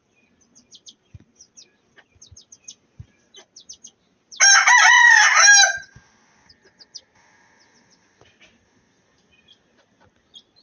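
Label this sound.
chicken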